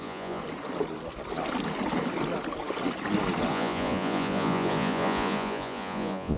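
Water rushing and splashing along the hull of a small SCAMP sailboat under sail, a busy wash that rises and falls in loudness, with a brief louder bump near the end.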